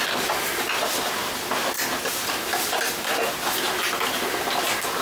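Fingers picking and scratching at the seal on top of a cardboard box: scattered light clicks and scrapes at irregular intervals.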